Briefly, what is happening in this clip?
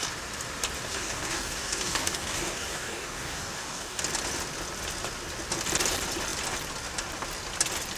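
Off-road car driving over a rough track, heard from inside the cabin: a steady rumble of engine and tyres with scattered knocks and rattles.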